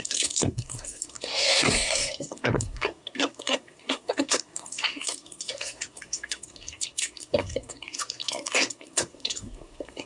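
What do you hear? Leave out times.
Close-up wet chewing and lip-smacking while eating braised pig's trotters, in irregular sticky smacks and clicks. A faint steady hum runs underneath.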